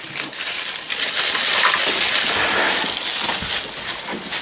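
Plastic bags rustling and crinkling as they are handled and rummaged through, a dense run of small crackles and crumples.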